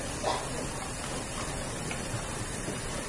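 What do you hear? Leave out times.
Steady background hiss of a classroom lecture recording.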